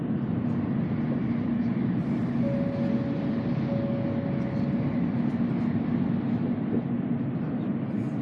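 Steady interior running noise of an N700A Shinkansen car: a low rumble with a faint steady hum. A higher tone sounds for about two and a half seconds a third of the way in, and there are two short hisses.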